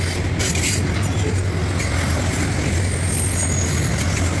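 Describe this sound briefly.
Continuously welded rail freight train rolling past.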